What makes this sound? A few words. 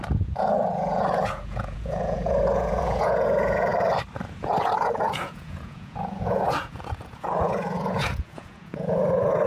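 dog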